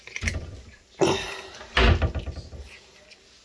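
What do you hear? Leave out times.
Plastic cat-treat packaging and a plastic food container rustling and crinkling in handled bursts, with clicks and a few heavy knocks.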